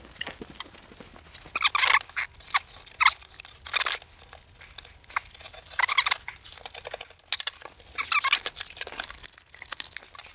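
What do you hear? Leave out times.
A flat blade scraping and slicing along the glued seams of a sealed cardboard box, prying the flaps open: scratchy, crackling strokes in irregular bursts with short pauses and a few sharp clicks.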